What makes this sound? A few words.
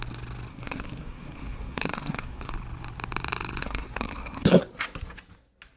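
cat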